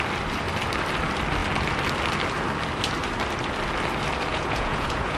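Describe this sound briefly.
Steady rain beating on a roof: a continuous hiss dotted with many sharp individual drop impacts.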